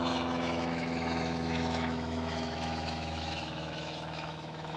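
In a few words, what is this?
engine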